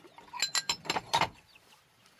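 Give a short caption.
Chickens clucking.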